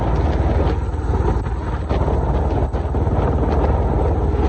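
Royal Enfield motorcycle running under way, a steady low rumble.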